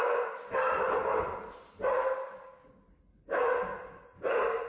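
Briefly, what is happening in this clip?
A dog barking, single barks repeated in two runs with short pauses between them.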